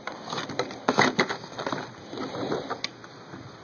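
Resin miniature parts on their sprues being handled and laid out, giving scattered light clicks and scuffs, with a cluster of clicks a little past a second in.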